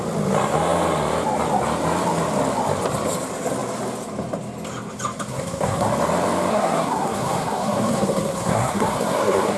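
Off-road 4x4's engine revving hard in repeated surges, the revs rising and falling as it claws up a muddy bank; it eases off briefly around the middle, then revs up loud again.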